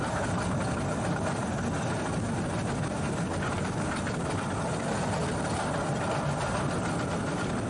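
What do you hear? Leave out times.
Two-foot-gauge electric railway car running steadily along the track, heard from its cab: an even rumble of wheels on rail and drive machinery.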